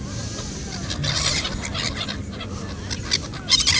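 A flock of gulls calling, crowding in to be fed, in bursts of sharp calls about a second in, around two seconds in and again near the end.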